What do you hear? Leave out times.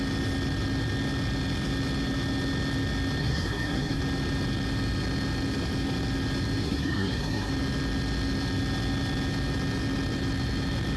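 Helicopter in flight heard from inside the cabin: loud, steady engine and rotor drone, with a constant low hum and fainter steady higher whines.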